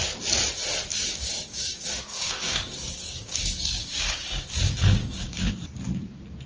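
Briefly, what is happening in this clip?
A kitchen knife sawing back and forth through the crisp, flaky crust of a baked puff-pastry roll, a faint run of quick scraping, crackling strokes.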